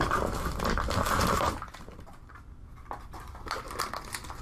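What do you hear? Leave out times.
Thin plastic bag of Nerf Rival foam balls crinkling as it is handled.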